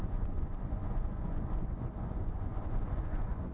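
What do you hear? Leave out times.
Steady, loud drone of a vehicle driving at road speed, heard from inside the cab: low engine and exhaust hum with road noise.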